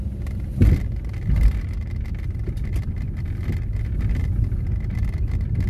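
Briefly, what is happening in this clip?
Car driving slowly on a rough rural road, heard from inside the cabin: a steady low rumble of engine and tyres.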